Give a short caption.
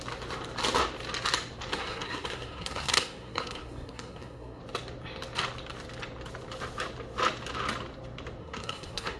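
Hands handling and unwrapping a new laptop in its clear plastic packaging: irregular taps, clicks and short crinkles of plastic, a few sharper clicks scattered through.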